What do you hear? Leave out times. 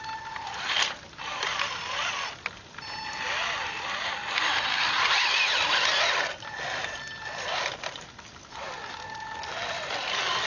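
Tamiya CC-01 radio-controlled truck's electric motor and GD-600 2.5:1 reduction gearbox whirring and whining as it drives over dry leaves.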